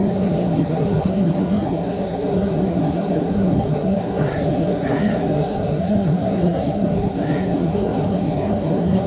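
A steady low roar fills the workshop while a red-hot square bar is twisted in a post vise with a homemade pipe-wrench twisting wrench. A few faint short squeaks of the wrench working on the steel come through.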